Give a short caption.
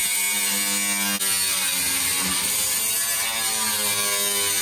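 Cordless angle grinder cutting a drain hole through a ribbed metal roof panel: a steady motor whine with the harsh hiss of the disc in the metal.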